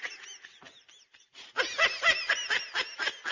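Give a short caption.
A person laughing in quick, high-pitched giggles.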